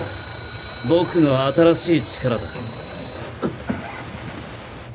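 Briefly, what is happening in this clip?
Anime episode soundtrack.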